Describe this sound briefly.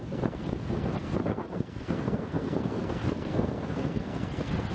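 Steady, loud wind buffeting the microphone, rising and falling in gusts, with ocean waves washing beneath it.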